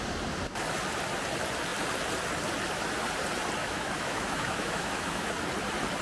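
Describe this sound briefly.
Shallow rocky creek rushing over a small cascade.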